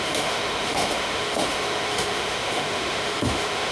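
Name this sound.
hardware handling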